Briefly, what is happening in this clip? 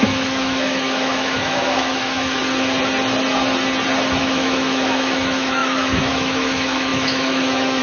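Steady machine hum and hiss: one held tone with overtones over an even noise, unchanging throughout.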